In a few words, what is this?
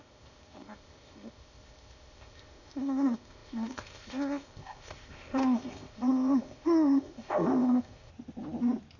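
puppy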